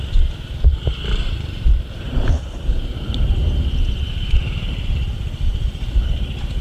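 Small motor scooters running at low speed as they turn and pull in, their engines under heavy, choppy wind rumble on the action camera's microphone.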